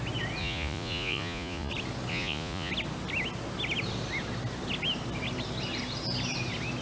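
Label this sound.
bird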